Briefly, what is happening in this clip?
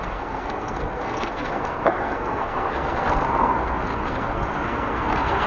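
Wind buffeting the microphone of a camera riding on a moving bicycle, over a low rumble of the ride.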